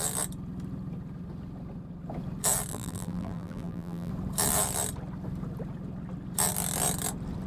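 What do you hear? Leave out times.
A small boat at sea.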